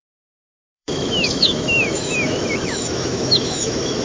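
Dead silence for about the first second, then forest ambience cuts in: many birds chirping in short rising and falling calls over a steady, high, thin insect buzz and a low background hiss.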